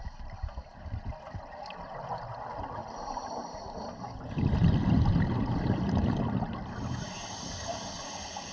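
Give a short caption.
Scuba regulator breathing underwater, heard close up in a slow cycle.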